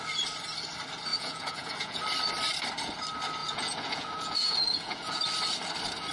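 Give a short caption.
Caterpillar D6T crawler dozer's diesel engine running under load with clanking tracks.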